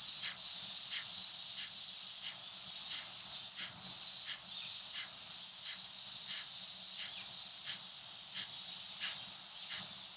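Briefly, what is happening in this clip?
Steady high-pitched insect chorus from the trees.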